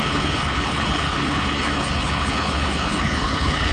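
Pen-style rotary tattoo machine running steadily while it packs red ink.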